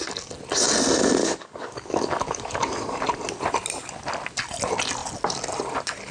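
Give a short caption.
Close-miked eating of seaweed-soup ramen: wooden chopsticks clicking against the bowls and noodles dripping and splashing in broth.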